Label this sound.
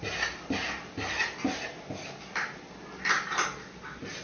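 cat scratching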